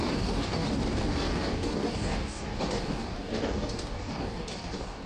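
Inside an E217 series commuter train car running along the line: a steady rumble of wheels on rail with clicks over the rail joints, loudest about half a second in.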